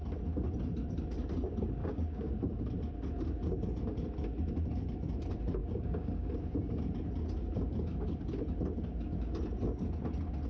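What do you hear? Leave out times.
Amusement ride vehicle running along its track: a steady loud mechanical rumble with a constant hum and many scattered clicks and clacks.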